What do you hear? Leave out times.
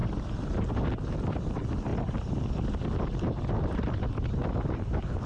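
Mountain bike riding fast down a rough dirt and stone singletrack: wind buffeting the rider's camera microphone, over a constant rattle and clatter of the bike and its tyres on the loose rocks.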